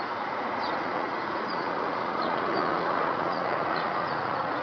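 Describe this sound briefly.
Boeing 757-300 airliner on approach.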